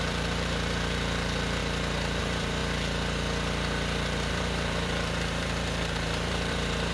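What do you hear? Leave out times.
A gas pressure washer's Honda engine runs steadily, driving a hydro jetter that is pushing high-pressure water through a clogged drain line.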